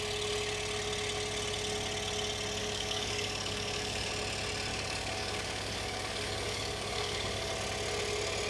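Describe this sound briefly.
Scroll saw switching on and running steadily, its reciprocating blade cutting along a line through a wooden board, with a steady motor hum and the hiss of the cut.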